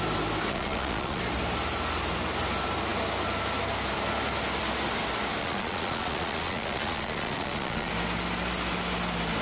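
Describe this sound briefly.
Steady, loud outdoor rush of street traffic and engine hum below a high-rise, with low engine notes rising and falling.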